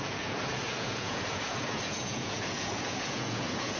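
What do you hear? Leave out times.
A freight train of loaded open wagons, hauled by a Romanian class 40 electric locomotive, passes close by with a steady, loud rolling rumble of steel wheels on the rails.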